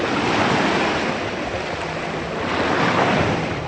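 Small sea waves washing up the sand at the water's edge, the surf swelling twice.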